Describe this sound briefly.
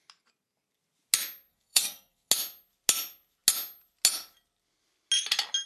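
Hand hammer striking a slitting chisel driven into a red-hot railroad spike on the anvil, slitting the eye.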